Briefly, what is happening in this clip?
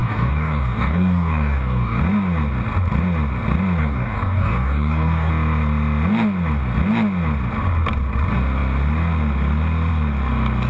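Quad (ATV) engine, heard from a camera mounted on the quad.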